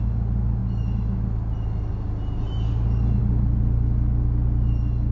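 A car engine idling steadily, heard from inside the parked car's cabin. Short high chirps recur about once a second over it.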